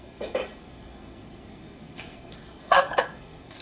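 A chair squeaking as the person sitting in it shifts. There is a short squeak about half a second in and a louder one about three seconds in.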